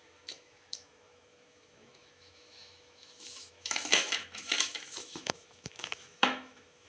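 A sheet of drawing paper handled and slid across a wooden desk: a cluster of rustles and light scrapes starting about halfway in, after a couple of faint clicks.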